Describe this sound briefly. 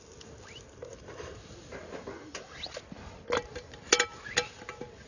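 Wood fire crackling in a small folding camp stove.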